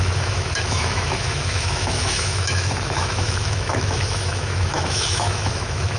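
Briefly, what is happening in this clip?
Prawn curry bubbling and sizzling in a metal karai.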